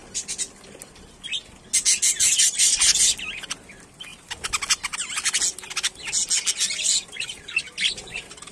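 Several budgerigars chattering together: fast, high chirps and warbles in bursts, loudest about one and a half to two and a half seconds in.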